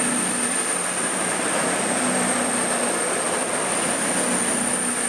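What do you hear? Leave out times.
Class 221 Super Voyager diesel-electric multiple unit pulling away and passing close, its diesel engines running under power. A high whine climbs in pitch as the train gathers speed.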